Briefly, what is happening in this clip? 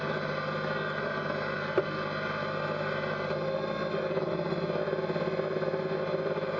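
Kubota BX compact tractor's three-cylinder diesel engine running steadily at a constant speed, heard from the operator's seat.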